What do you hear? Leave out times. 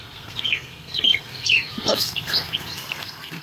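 Small birds chirping in quick, repeated short calls, with a few brief rustles of leaves and vines as cucumbers are picked from the plants.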